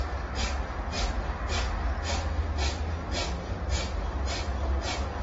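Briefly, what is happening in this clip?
A person's forced nasal exhalations, each pushed out by a small pulse of the abdomen, in a Kundalini yoga breathing exercise.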